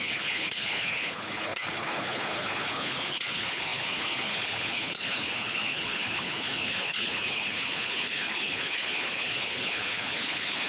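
An angle grinder running on steel, its whine wavering slightly as it bites, over the steady rush of water through the sluice gate. A few sharp metal knocks stand out.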